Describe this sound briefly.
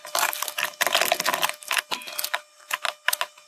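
Small plastic-and-metal clicks and rattles of RGB LEDs and their wire leads being pressed into the holes of a circuit board and the board being handled on the desk. They come in irregular clusters.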